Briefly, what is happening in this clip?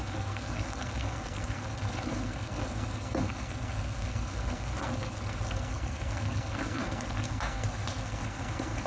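Eggs in tomato sauce simmering and sizzling in a pan while a metal spatula is slowly stirred through it.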